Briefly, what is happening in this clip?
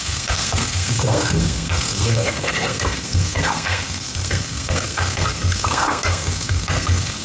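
Chopped onions sizzling in hot oil in a frying pan while a metal spoon stirs them, scraping and clicking against the pan over and over.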